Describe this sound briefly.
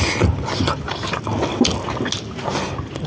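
Close-up chewing of a hand-eaten meal of rice, boiled pork and raw vegetables, with irregular crunches and sharp mouth clicks.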